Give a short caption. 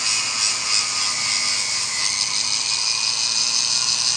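Rotary tool spinning a diamond grit sanding disc, wet-grinding the glass enamel off the edge of a cloisonné pendant: a steady grinding whine and hiss whose pitch drifts slightly as the speed changes.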